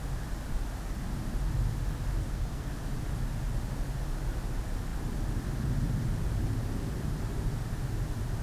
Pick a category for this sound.
Soundscapes > Nature